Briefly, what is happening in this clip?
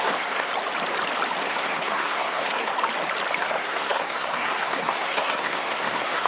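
A small stream running steadily between rock banks: an even rush of flowing water with faint scattered ticks.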